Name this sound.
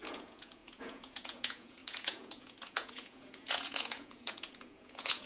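plastic bag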